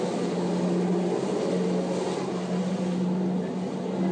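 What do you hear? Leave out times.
Jet ski engine running steadily under throttle, driving a flyboard's water jet through its hose.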